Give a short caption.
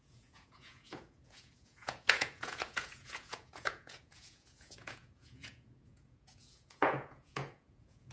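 Osho Zen Tarot cards being shuffled by hand, in bursts of rapid snapping clicks, with cards drawn from the deck and laid down on a cloth.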